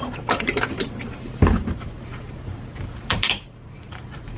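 Handling sounds on a kitchen countertop: a stemmed glass set down and a paper rustling, then a low knock and a few light clicks as an oat-milk carton is picked up and handled. The loudest is a sharp pair of clicks about three seconds in.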